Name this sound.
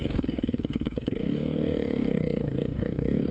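dirt bike engine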